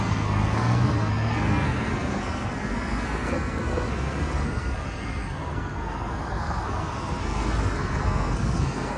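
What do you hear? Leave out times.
Road traffic: cars driving past.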